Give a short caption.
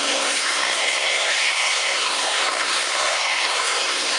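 Align T-Rex 700 radio-controlled helicopter flying 3D aerobatics, a loud machine whine that keeps rising and falling in pitch as it throws the model through its manoeuvres.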